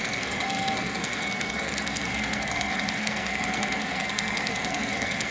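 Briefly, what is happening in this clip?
KitchenAid stand mixer running, beating cream cheese and egg filling.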